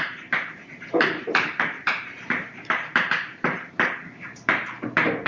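Chalk writing on a blackboard: a quick run of short, sharp chalk strokes and taps, about three or four a second.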